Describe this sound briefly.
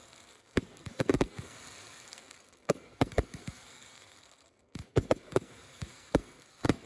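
Jorge Fireworks Sajgon 49-shot consumer firework barrage firing.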